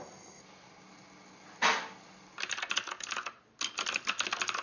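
A short rush of noise about two seconds in, then fast typing on a computer keyboard in two quick runs of keystrokes.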